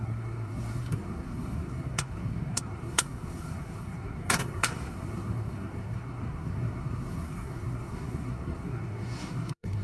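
Inside a moving car's cabin: steady low engine and tyre rumble while driving along a quiet paved road. A few sharp clicks or rattles come between about one and a half and four and a half seconds in. The sound cuts out for an instant near the end.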